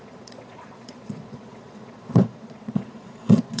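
Handling noise from a folded paper photo block being worked by hand on a table: faint paper rustle with one sharp light knock about two and a half seconds in and a few softer ticks near the end.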